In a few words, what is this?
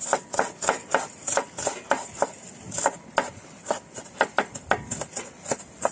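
knife chopping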